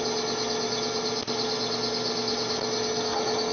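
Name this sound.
lathe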